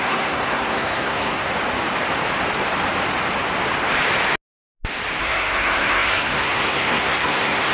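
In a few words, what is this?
stream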